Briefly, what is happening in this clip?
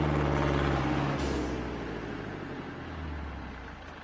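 Diesel engine of an off-road trial truck pulling at low revs through a steep rut.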